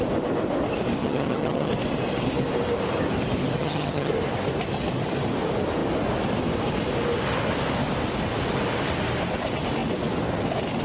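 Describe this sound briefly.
Loaded autorack freight cars rolling past close by: a steady rumble and clatter of steel wheels on rail, with a faint whine that comes and goes.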